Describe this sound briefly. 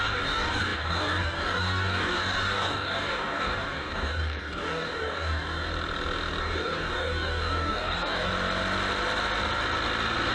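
Kart engine, heard from on board, running as the kart laps a wet track, its pitch rising and falling several times as the driver comes off and back on the throttle through the corners. A steady hiss lies over it throughout.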